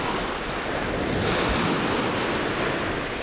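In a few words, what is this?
surf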